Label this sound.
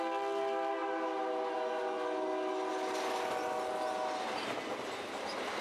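train horn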